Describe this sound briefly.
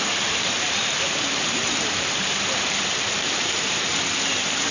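Steady hiss and patter of falling water splashing.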